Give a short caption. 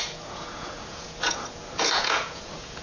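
Adjustable wrench clinking on the axle nut of a bicycle generator wheel as it is fitted and turned to tighten the nut: a series of short, sharp metal clicks.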